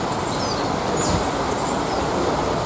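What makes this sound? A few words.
birds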